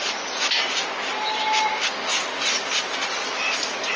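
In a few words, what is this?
brush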